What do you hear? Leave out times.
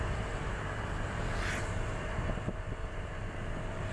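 Wind buffeting the microphone on a moving motorcycle, with the motorcycle's engine humming steadily underneath.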